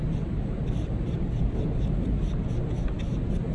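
Soft, irregular scratchy strokes of a small paintbrush spreading paint on paper, over a low steady room hum.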